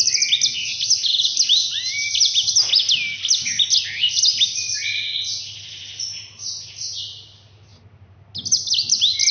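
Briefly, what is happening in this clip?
Caged sanger finch singing: long, fast, high twittering phrases full of rapid trills, in several bouts broken by short pauses.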